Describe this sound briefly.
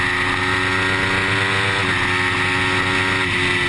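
Triumph Street Triple's 675 cc inline-three engine at racing speed with wind rush, heard from the bike.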